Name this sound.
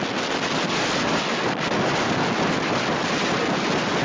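bird flock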